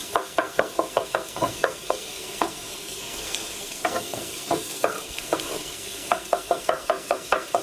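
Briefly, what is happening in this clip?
Kitchen knife dicing champignon mushrooms into small cubes on a wooden cutting board.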